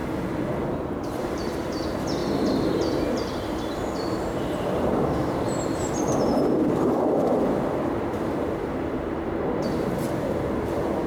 Close to the rhine side on an spring noon. The sound of a siren test alarm ending then fading into the nature ambience crossed by plane traffic sounds passing by. In the distance the sound of a construction site, ships passing by and some passengers on the footwalk.
soundmap nrw - social ambiences and topographic field recordings